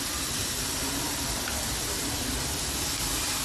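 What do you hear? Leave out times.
Cold milk poured into a hot frying pan of chicken and vegetables, sizzling and hissing steadily.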